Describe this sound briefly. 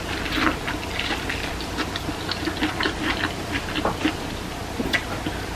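Corn on the cob being bitten and chewed: faint, irregular wet clicks and crunches of kernels.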